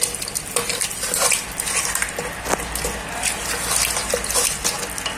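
A wooden spoon stirring raisins in sugar and oil in a metal pot, with irregular clicks and knocks of the spoon against the pot over a faint wet swishing.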